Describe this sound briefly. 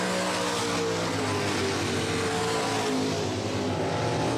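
Several street stock race cars' engines running together around the track. Their pitch rises and falls again and again as the cars speed up, slow and pass.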